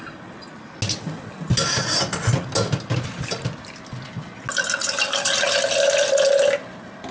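Wet soba noodles squeezed and dropped into a ceramic bowl with water dripping, then water poured from a clear measuring jug into the bowl for about two seconds, stopping sharply.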